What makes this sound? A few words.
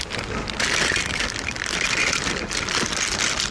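rustling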